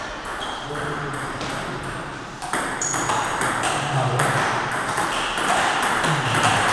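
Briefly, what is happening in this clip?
Table tennis practice rally: a celluloid-type ball struck back and forth, a quick, steady run of hollow clicks from the bats and the table, with ball strikes from other tables mixed in.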